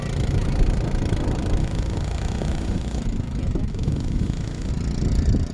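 Small quad bike (ATV) engine running, a steady idle at first that turns rougher as the rider drives off.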